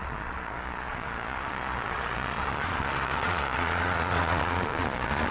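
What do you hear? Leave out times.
Cars passing on the road alongside.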